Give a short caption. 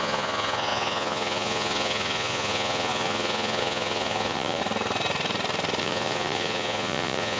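Bell Boeing V-22 Osprey tiltrotor, with its two turboshaft engines and rotors in helicopter mode, running loud and steady.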